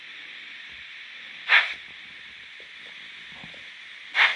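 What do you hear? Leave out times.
Sound decoder of a Fleischmann HO-scale BR 18 steam locomotive model, played through its small loudspeaker.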